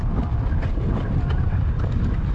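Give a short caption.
Enduro motorcycle rolling down steep, rough ground: a steady low rumble from the bike, broken by many short knocks and rattles as it bumps over the tussocks.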